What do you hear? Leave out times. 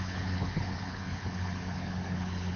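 Kubota DC-70 rice combine harvester running under load as it cuts and threshes rice, with a steady low engine hum under the rush of the cutting and threshing works.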